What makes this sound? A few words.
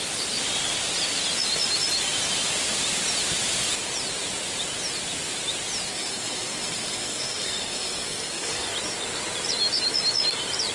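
songbird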